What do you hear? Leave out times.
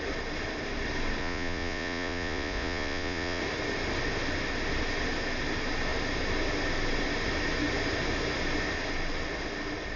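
Honda Civic 1.8 VTi with a B18C4 engine lapping a race circuit, heard from a camera mounted outside on the car's flank: engine, tyre and wind noise at a steady level.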